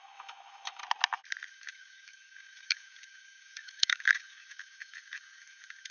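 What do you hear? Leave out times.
Hands handling a soft clay pitcher form on a wooden workbench: scattered light knocks and taps.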